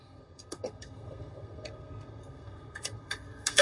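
Sharp metallic clicks and ticks of a screwdriver and fingers working the screws and riser of a network daughter card inside a Dell R720 server chassis: a few scattered clicks, then a cluster with the loudest near the end. A steady low hum runs underneath.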